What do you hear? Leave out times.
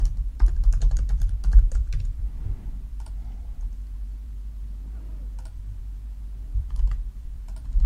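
Typing on a computer keyboard.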